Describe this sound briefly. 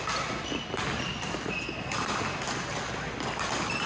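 Badminton rackets hitting a shuttlecock.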